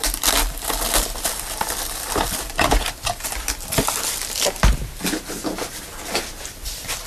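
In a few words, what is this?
plastic wrapping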